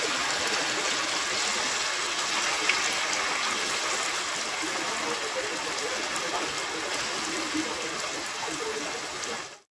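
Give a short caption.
Pieces of tofu deep-frying in hot oil.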